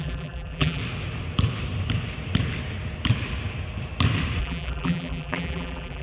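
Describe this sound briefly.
A basketball being dribbled on a hardwood gym floor.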